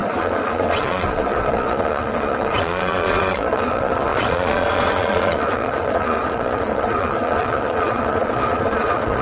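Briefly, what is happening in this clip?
Automatic roti-making machine's motors whirring.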